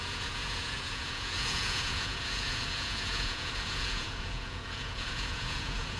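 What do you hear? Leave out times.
ATV engine running at a steady cruise on an asphalt road, with heavy wind rushing over the microphone; the engine note drifts slightly in pitch.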